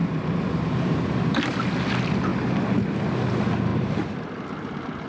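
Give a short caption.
Boat motor idling with a steady low hum, under wind buffeting the microphone.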